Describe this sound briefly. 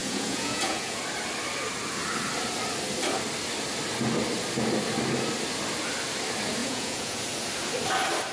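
Steady rushing hiss of air from the blowers that feed a play structure's foam-ball air cannons, with faint voices in the background.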